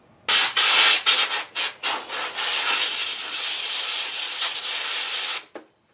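Compressed air blowing out an ABS brake control module's valve block: several short blasts, then one steady blast of about three and a half seconds that cuts off suddenly.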